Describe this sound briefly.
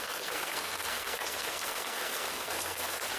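Heavy rain falling steadily, with now and then a single louder drop landing close by as a sharp tick.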